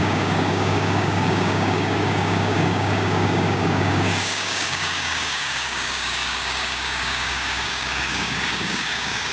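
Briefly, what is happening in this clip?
Truck-mounted borewell drilling rig running steadily while drilling: a low engine drone under a loud, even hiss.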